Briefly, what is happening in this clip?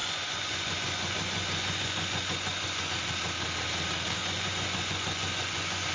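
Power sanding: a cordless drill spins a Sand-O-Flex flap sander against red mallee burl as it turns on the lathe.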